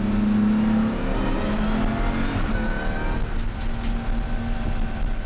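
BMW M235iR race car's turbocharged straight-six heard from inside the cabin, accelerating out of a corner. The engine note climbs, drops at an upshift about halfway through, then pulls on.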